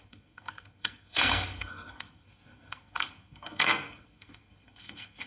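Plastic clicks and snaps from a Theben wall thermostat's housing being pried off its mounting plate with a small screwdriver. There is one sharp snap about a second in, another about three and a half seconds in, and faint ticks of plastic and tool between them.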